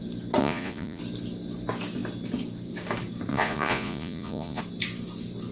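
Close eating sounds of a person eating rice and sautéed sardines by hand: scattered short wet smacks and clicks, the sharpest about half a second in and two more close together near four seconds.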